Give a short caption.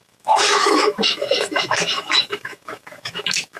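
Soft, close-up chewing and lip smacking of a mouthful of fried rice with curry, eaten by hand, with wet clicks of the fingers working the rice.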